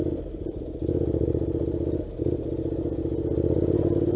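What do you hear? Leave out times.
Honda NC700's 670 cc parallel-twin engine running under way on a rough gravel dirt road, its pitch rising and falling with the throttle. Gravel and loose parts clatter under the tyres.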